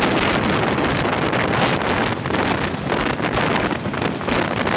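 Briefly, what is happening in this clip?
Wind rushing over the microphone of a phone riding on a moving motorcycle, with the motorcycle's engine and road noise beneath.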